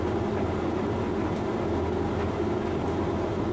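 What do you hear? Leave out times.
Hoover Link X Care HLX C10DRGR condenser tumble dryer running mid-cycle on its Rapid 45 programme: a steady hum of the motor and turning drum, with a few faint clicks.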